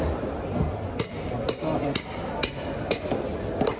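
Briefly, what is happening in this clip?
Knife cutting through a large fish on a wooden cutting board.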